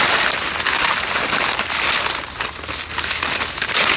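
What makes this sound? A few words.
tarp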